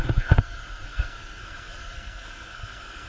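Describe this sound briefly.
Steady rushing roar of a large waterfall.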